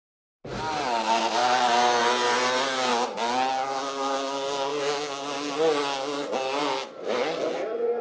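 Off-road motorcycle engines revving hard on a steep dirt hill climb, the rear wheel spinning for grip. The sound begins after a short silence and the engine pitch wavers up and down, broken twice briefly.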